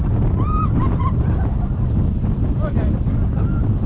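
Heavy wind buffeting and low rumble from a moving roller coaster train, the Steel Eel Morgan hypercoaster, recorded from the back seat. A few brief high-pitched sounds rise over the rumble, mostly in the first second and a half.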